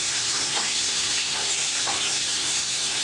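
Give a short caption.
Flour-dredged chicken breast pieces frying in hot olive oil in a cast iron skillet: a steady sizzle with a few faint pops.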